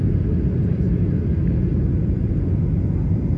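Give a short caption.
Airliner cabin noise: a steady low rumble of jet engines and airflow heard inside the passenger cabin as the plane flies low over the city on its approach.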